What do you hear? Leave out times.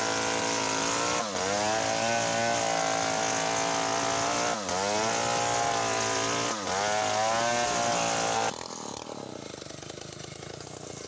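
Stihl chainsaw revving.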